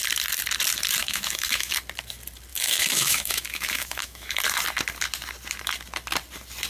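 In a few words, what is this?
card pack wrapper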